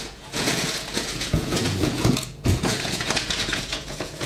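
Inflated plastic air-cushion packing bags crinkling and rustling as they are handled and pulled out of a cardboard parcel box, full of small crackles and clicks. There is a brief lull about two and a half seconds in.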